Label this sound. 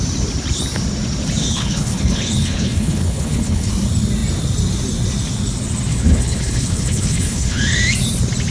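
chirping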